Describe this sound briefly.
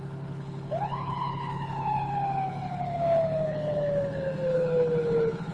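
A 1989 Pierce Arrow fire truck's Detroit Diesel 6V92TA two-stroke V6 diesel running.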